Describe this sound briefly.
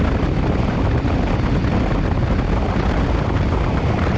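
ATV riding at steady speed: engine running under a loud, even rush of wind buffeting the microphone.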